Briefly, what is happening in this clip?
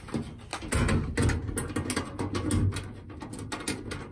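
Sheet-metal furnace cabinet panels and thumbscrews being handled.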